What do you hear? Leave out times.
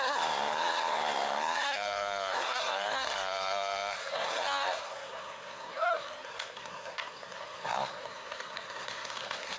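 Two-stroke chainsaw cutting into a standing tree trunk.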